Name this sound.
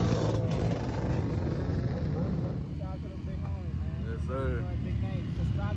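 ATV engine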